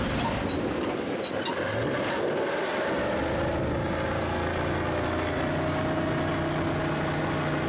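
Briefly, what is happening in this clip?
ZIL-131 6x6 truck's engine running hard under load as it pulls through mud and up a steep bank.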